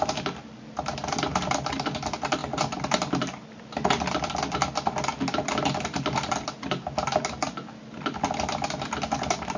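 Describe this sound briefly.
Continuous fast typing on a Leopold FC660C compact keyboard with Topre capacitive switches.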